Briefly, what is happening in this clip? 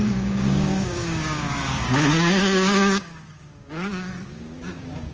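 Motocross dirt bikes racing on the track, their engines revving up and down through the gears.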